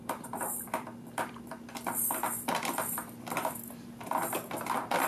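Irregular plastic clicks and rattles from a baby's hand working the spinner-ball and keys of a Little Tikes 3-in-1 activity walker.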